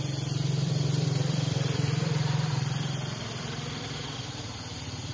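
A steady low engine hum, louder from about half a second to three seconds in, over a faint outdoor hiss.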